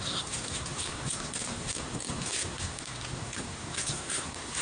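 Fibers being stripped by hand from a crushed pita leaf: faint, irregular short rips and crackles.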